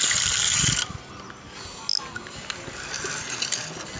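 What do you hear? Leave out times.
Fishing reel clicking as line is worked in on a taut line.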